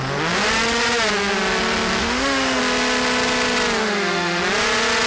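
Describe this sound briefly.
Vortex 250 Pro FPV racing quadcopter's four Lumenier 2206 2350Kv brushless motors and propellers whining, heard from its onboard camera.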